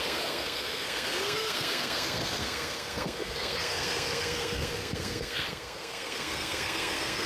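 Sea waves washing and splashing against shore rocks, with wind buffeting the microphone. A few light knocks come between about two and a half and five and a half seconds in.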